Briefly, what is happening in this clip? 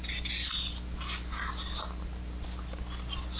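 A large page of a big hardcover art book being handled and turned: soft paper rustling with two sharp crackles.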